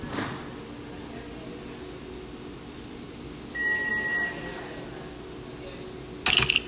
Soundscapes > Indoors
Public cafe area sounds.
Cafe, Beeping, Ambience